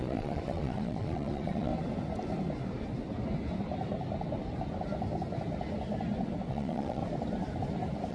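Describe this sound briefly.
Steady low rumble of passing motorboat engines mixed with churning wake water.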